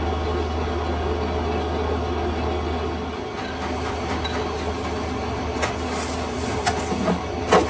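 Lathe running with a steady low motor hum. About halfway through a hiss joins it, along with a series of sharp clicks and knocks, the loudest near the end.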